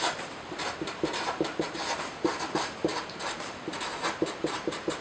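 Marker pen writing on paper: a quiet, quick run of short scratchy strokes as letters are drawn.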